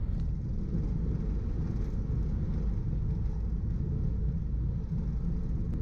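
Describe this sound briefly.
Jet airliner's engines and running gear, a steady low rumble heard inside the cockpit as the aircraft moves along the runway.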